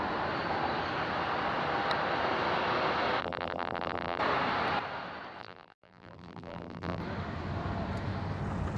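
Steady rushing and rolling noise of Amtrak Superliner passenger cars moving past, which fades out a little past halfway. After a short gap, a quieter outdoor background with faint voices.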